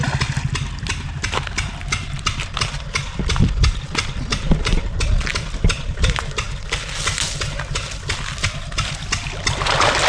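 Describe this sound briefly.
Motorcycle engine idling with an even, rapid putter.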